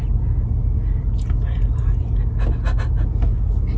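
Steady low rumble inside a semi-truck's sleeper cab, with a quick sharp breath at the start and a few faint clicks and rustles.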